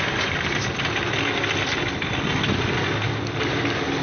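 Steady hum of a vehicle engine running, mixed with outdoor background noise. It cuts off abruptly at the end.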